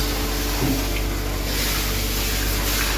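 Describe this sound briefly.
A fishing boat's engine running steadily, a constant drone with several steady tones, under a hiss of water running from a hose onto ice in the fish hold, making slush ice. Three light knocks come through it.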